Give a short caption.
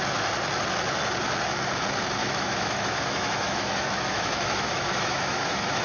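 Heavy road milling machine's diesel engine running steadily under load, heard from on its engine deck right beside the exhaust stack as the machine drives along.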